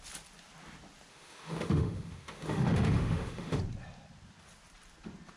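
A heavy maple log being shoved into a pickup truck bed, knocking and rumbling against the bed: a sharp thump about one and a half seconds in, then a longer rumbling scrape and another knock about a second later.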